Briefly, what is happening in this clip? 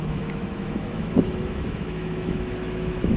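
JCB 540-140 telehandler's diesel engine running steadily at low revs.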